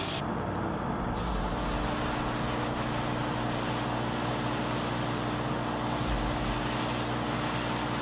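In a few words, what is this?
sanding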